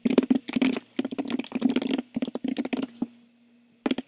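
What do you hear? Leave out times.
Typing on a computer keyboard: quick runs of key clicks broken by short pauses.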